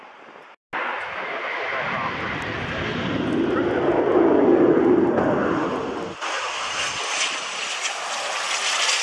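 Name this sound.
jet aircraft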